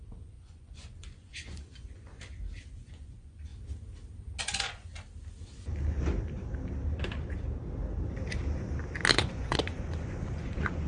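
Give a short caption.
A cat eating dry kibble from a bowl, with irregular sharp crunches as it chews.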